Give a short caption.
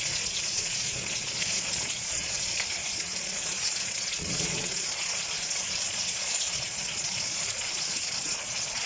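Potato slices and green chillies frying in oil in a wok: a steady sizzling hiss with small pops.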